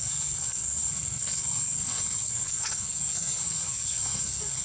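Steady forest background: a constant thin high-pitched whine over a low rumble, with one short faint click or squeak nearly three seconds in.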